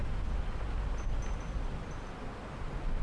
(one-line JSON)
{"title": "Alte Str., Forbach, Deutschland - Black Forest village at midnight", "date": "2019-04-24", "description": "Langenbrand, a small village in the northern black forest, recording time 1 minute before and after midnight, wind, metal, wood and glass sounds, church bells", "latitude": "48.70", "longitude": "8.36", "altitude": "270", "timezone": "Europe/Berlin"}